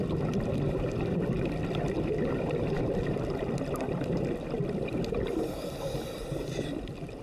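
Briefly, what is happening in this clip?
Underwater sound of scuba diving: a muffled, continuous gurgling rush of water and breathing.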